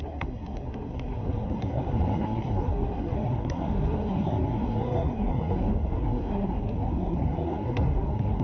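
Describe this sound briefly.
Wind buffeting a helmet-mounted action camera's microphone over the rumble of mountain-bike tyres rolling on a dirt forest trail, with scattered sharp clicks and rattles from the bike.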